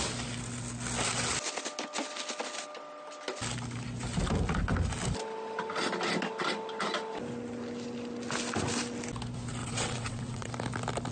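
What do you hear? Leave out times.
Kitchen cooking and packing noises. A steady low hum runs under light scraping as a spatula works food in a pan on a gas stove.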